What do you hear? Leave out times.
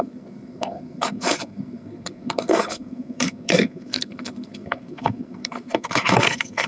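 Hands opening sealed cardboard card boxes and handling foil-wrapped card packs.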